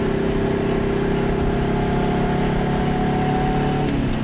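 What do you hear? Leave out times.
Goggomobil's small air-cooled two-stroke twin engine running at road speed, heard inside the cabin, its pitch climbing slowly as the car gathers speed.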